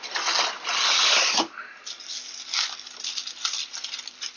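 Rustling and crinkling of cardboard packaging as a beer bottle in a soft cardboard mesh sleeve is pulled out of a delivery box, with a louder scraping rustle about half a second in and scattered light knocks and clicks.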